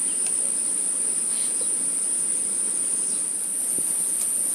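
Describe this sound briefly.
Steady, unbroken high-pitched insect chorus, with a few faint ticks on top.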